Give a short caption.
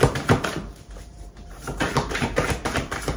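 A tarot deck being shuffled by hand.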